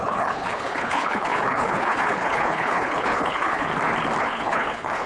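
Audience applauding: many people clapping together. The clapping starts at once and tapers off near the end.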